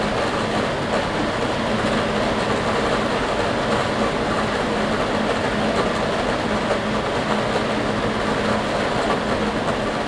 Ares, A Coruña, Spain - Rain at Night (Ares, Northwest of Spain)
I woke up around four in the morning with the sound of the rain. I put my sound recorder on the night stand and I recorded the rain until it stopped.
13 August 2015